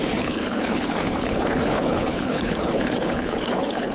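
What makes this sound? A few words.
bike ride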